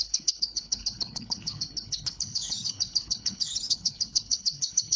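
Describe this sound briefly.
Cockatiel chicks begging while being fed: a fast, even string of high, rhythmic calls.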